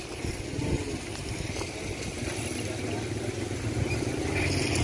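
A small engine running steadily at low revs, its hum growing slowly louder, with faint voices in the background.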